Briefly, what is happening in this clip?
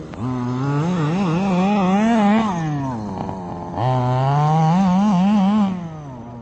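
Small two-stroke petrol engine of a 1/5-scale RC buggy revving up and down over and over as it is driven.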